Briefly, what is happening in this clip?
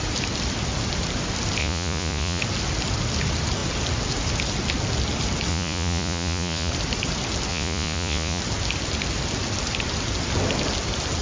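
Steady rain falling during a thunderstorm, with the ticks of individual drops hitting a surface close by throughout.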